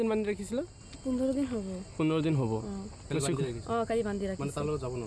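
A person speaking in short phrases, over a steady high chirring of crickets.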